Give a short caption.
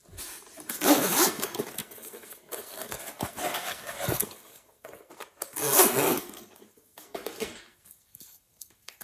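Hands handling and opening a small plastic makeup tube, with irregular scraping and rubbing sounds and a few sharp clicks.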